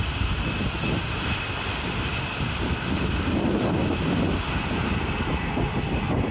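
Taiwan High Speed Rail 700T electric trainset passing at high speed on a viaduct: a steady rushing with a high whine, loudest about three and a half seconds in, then fading as the train heads for the tunnel. Wind buffets the microphone throughout.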